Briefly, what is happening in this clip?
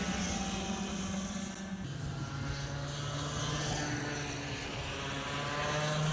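Racing kart engines running at speed on a circuit, their pitch rising and falling as the karts pass and accelerate.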